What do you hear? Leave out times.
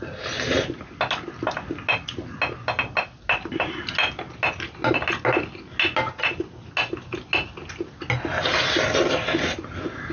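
Spoons clinking and scraping against ceramic bowls during a meal of curry rice and soup, in many quick irregular clicks.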